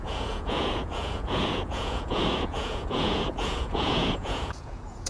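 A person blowing by mouth into the valve of a Sparrow Grand 50 self-inflating camping mat: a quick, regular series of breath puffs and in-breaths, about two a second, stopping about four and a half seconds in.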